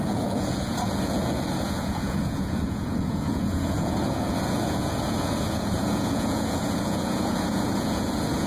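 Jeep Wrangler's V6 engine running under throttle while the Jeep is stuck in a deep mud hole, its tires churning mud and water as the driver tries to back out; the engine note rises a little in the second half.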